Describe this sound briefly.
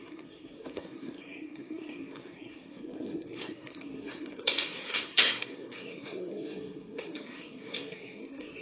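Wood campfire burning with a steady low rush and scattered crackles.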